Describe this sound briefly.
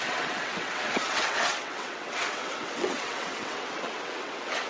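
Wind-driven bushfire burning close by: a steady rushing roar of wind and flame, broken by scattered sharp cracks.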